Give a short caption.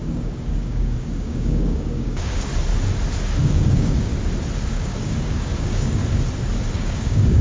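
Thunder rolling in several long, low rumbles over steady heavy rain.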